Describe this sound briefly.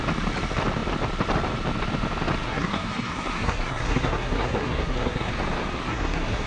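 Wind rushing over the camera microphone while riding a Honda CD125 twin motorcycle, with its engine and road noise underneath as a steady, dense noise.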